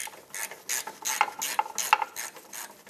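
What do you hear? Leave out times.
Hand ratchet clicking in quick runs of strokes with short pauses as a lower control arm mounting bolt is run in by hand, only a few threads, not tightened.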